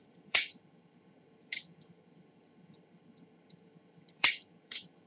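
Cigarette lighter clicked as a cigarette is lit: four sharp clicks, two about a second apart, then a pause and two more in quick succession near the end.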